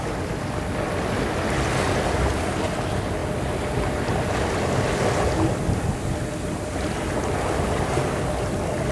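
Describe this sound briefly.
Wind buffeting the microphone over choppy open sea, with waves lapping and splashing against a small boat. A faint steady hum runs underneath.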